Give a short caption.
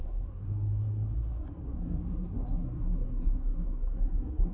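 Road noise heard inside a moving car's cabin: a steady low rumble of engine and tyres in traffic, with a low engine hum that swells and fades a few times.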